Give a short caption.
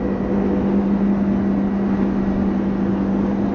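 Tow boat's engine running steadily at constant slalom speed, a steady hum over the rush of its wake.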